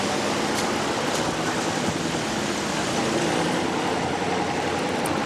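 Car engines running steadily as vehicles pull away down the road, a continuous low engine hum under road and air noise.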